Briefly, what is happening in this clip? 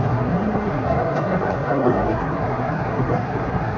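A tram running along the track, heard from the driver's cab: a steady rumble of wheels and motors, with scattered clicks as it passes over rail joints and points. A faint wheel squeal comes and goes through the curves.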